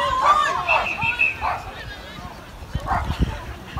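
A dog yapping in short high yelps, then a referee's whistle blown once, a steady shrill tone lasting about a second.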